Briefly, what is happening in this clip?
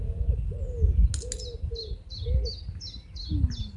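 Birds singing.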